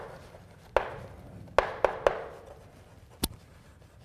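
Chalk knocking against a chalkboard while writing: about six sharp taps at uneven intervals, each followed by a short echo in the room.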